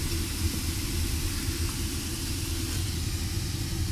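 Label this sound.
car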